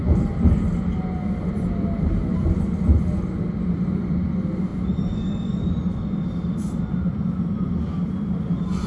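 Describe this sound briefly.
London Underground S7-stock train running and slowing into a station, heard from inside the carriage. A steady rumble of wheels on rail runs under a motor whine that falls slowly in pitch as the train brakes.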